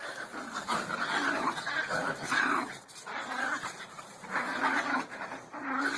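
Two small dogs play-fighting, growling in repeated rough bursts.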